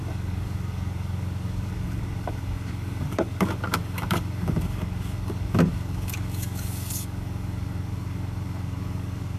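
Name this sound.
oil jug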